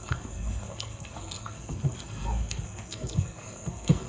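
Close-up eating sounds as soft maize dhido and fish curry are eaten by hand: chewing and lip-smacking, with scattered short soft clicks.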